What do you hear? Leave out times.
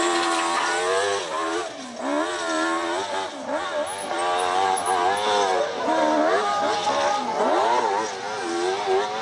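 Open-class (700cc and up) hillclimb motorcycle engine revving hard as the bike climbs a steep dirt hill, its pitch rising and falling over and over with the throttle.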